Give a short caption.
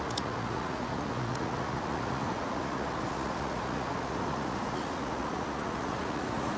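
CrossCountry Voyager diesel multiple unit drawing slowly into a station platform, its underfloor diesel engines running with a steady low hum.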